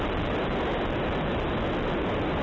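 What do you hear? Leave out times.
Steady, loud rush of wind and ducted-fan noise heard from a GoPro riding on an E-flite F-15 electric ducted-fan RC jet in flight.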